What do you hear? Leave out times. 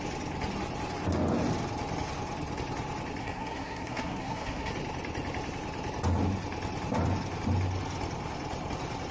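An engine idles steadily while heavy stones are dropped one by one onto the metal bed of a small farm vehicle, each landing with a loud thud.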